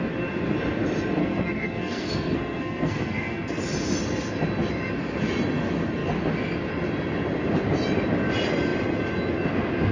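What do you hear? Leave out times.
Freight train cars rolling past: a steady rumble of steel wheels on rail, with irregular clicks and clanks and a faint steady high-pitched tone above it.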